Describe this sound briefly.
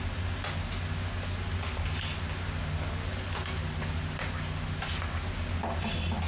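Scattered small clicks and crinkles of hands pulling apart roast chicken in aluminium foil, over a steady low hum.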